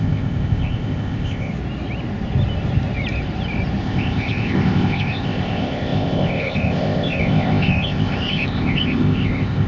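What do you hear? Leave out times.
Outdoor field ambience.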